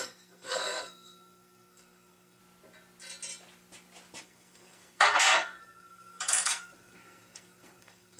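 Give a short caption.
Steel drill press parts knocking and clinking against the steel column: a string of separate metallic clanks.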